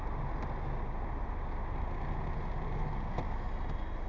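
Power soft top of a sixth-generation Chevrolet Camaro convertible closing: a steady mechanical whir of the roof mechanism over a low, even engine hum, with one faint click about three and a half seconds in.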